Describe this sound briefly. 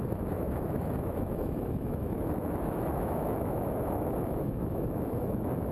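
Wind rushing over the microphone of a camera mounted on a moving bicycle: a loud, steady rumble.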